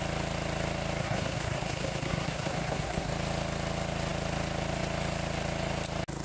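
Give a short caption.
A small engine running steadily.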